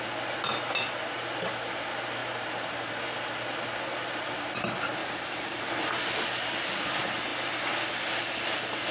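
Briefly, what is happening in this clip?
Sliced breadnut (catahar) sizzling as it fries in curry paste in a heavy metal pot, with a few sharp spoon clicks.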